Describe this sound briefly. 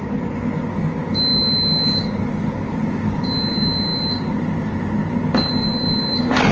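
Air fryer basket pushed back into the unit with a few knocks.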